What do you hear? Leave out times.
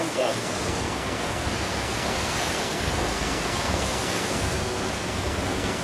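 Wind blowing hard over the camera microphone.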